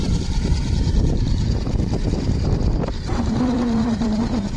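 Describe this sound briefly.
Scale model Case steam traction engine running fast on its governor, its steam engine working at full set speed with a steady, continuous machinery sound.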